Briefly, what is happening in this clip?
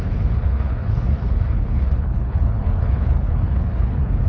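Steady low rumble of a car driving on a highway, heard inside the cabin: tyre and engine noise.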